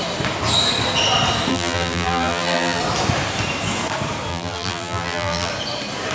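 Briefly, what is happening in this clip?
A basketball bouncing on a gym's hard court, with players' and spectators' voices in the background, all echoing in a large hall.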